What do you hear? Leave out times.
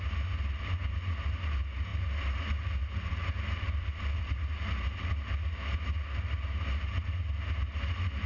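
Motorcycle riding at a steady pace, heard from a camera mounted on the bike: a loud, steady low rumble of wind on the microphone and engine, with road hiss over it.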